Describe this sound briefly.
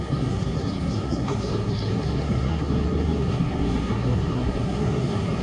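Busy street ambience: a steady rumble of road traffic.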